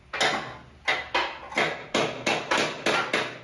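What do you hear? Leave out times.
Hammer striking the metal of a stripped VW Beetle chassis and floor pan: a single blow.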